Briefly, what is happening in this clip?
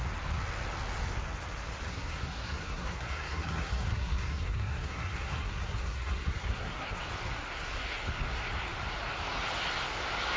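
Jet noise from a Boeing C-40C's twin CFM56-7 turbofans as it comes in to land, touches down and rolls out. A deep rumble early on gives way, after touchdown, to a louder rush with a steady whine, which is loudest during the landing roll.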